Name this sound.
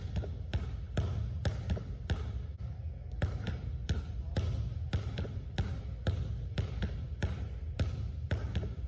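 basketball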